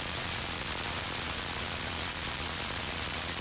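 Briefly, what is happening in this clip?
Steady electrical hum and static hiss with a thin high whine over it, and no speech: the noise of a faulty recording's audio line.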